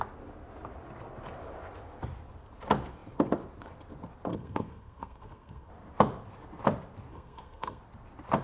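Irregular soft knocks and clicks as a gloved hand presses the rubber seal onto the edge of a Porsche 981 Cayman's engine-compartment opening, about a dozen, sparse at first and more frequent from about two seconds in.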